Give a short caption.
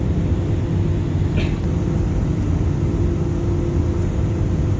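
Steady cabin noise inside an Airbus A320 in flight: a low rumble of engines and airflow.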